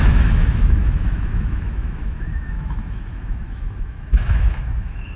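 Aerial firework shells bursting: a loud boom at the start that rumbles and fades over about two seconds, then a second boom about four and a half seconds in.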